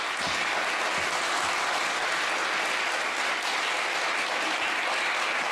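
Audience applauding in a concert hall, breaking out at once and holding steady.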